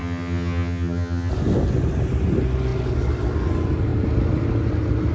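Ski-Doo 600 Grand Touring snowmobile running steadily at cruising speed, engine drone under a rush of track and wind noise while it tows a loaded ice-fishing sled.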